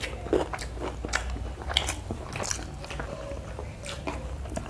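Two people chewing and biting mouthfuls of paratha and chicken curry eaten by hand: irregular small clicks and wet mouth noises.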